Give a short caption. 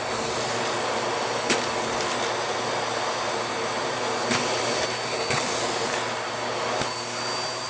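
Bissell vacuum cleaner running through its hose and plastic crevice tool on a shag rug: a steady motor hum with a high whine. Irregular sharp clicks and rattles sound over it as coins and grit knock against the nozzle.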